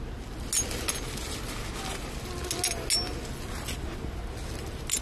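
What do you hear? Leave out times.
Old silver coins clinking against one another in a cupped hand.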